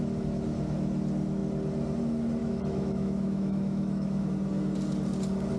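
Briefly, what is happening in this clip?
Commercial lawn mower engine running steadily at a constant high speed while mowing, an even drone with no change in pitch.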